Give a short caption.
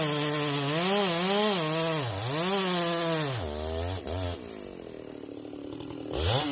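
Ported Stihl MS461 two-stroke chainsaw with a 36-inch bar and semi-chisel chain, cutting cypress.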